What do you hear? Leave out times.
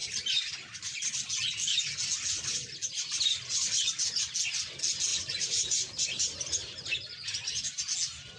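A colony of budgerigars chattering, many birds calling at once in a continuous stream of quick chirps and warbles.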